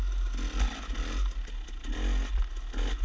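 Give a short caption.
KTM dirt bike engine revving up and down again and again as the throttle is worked, with heavy wind buffeting on the microphone.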